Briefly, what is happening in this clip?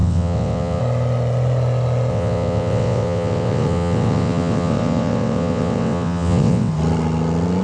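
Big engines of lifted mega trucks on tractor tyres revving up and down hard as they churn through mud. The sound changes abruptly a few times, moving from one truck to the next.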